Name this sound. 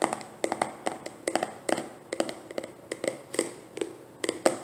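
nail tapping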